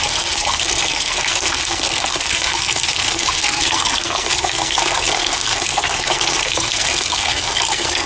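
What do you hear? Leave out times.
Water trickling and splashing steadily from a small waterfall spout into a backyard pond.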